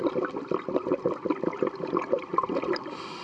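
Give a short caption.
Scuba diver breathing through a regulator underwater.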